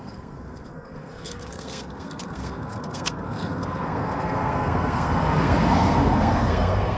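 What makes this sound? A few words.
passing vehicle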